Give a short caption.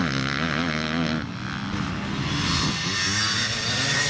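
Off-road dirt bike engines revving and accelerating past, the pitch rising and falling as the riders work the throttle.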